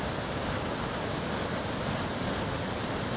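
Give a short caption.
A river in flood after heavy rains pouring over rocky falls and rapids: a loud, steady rush of whitewater.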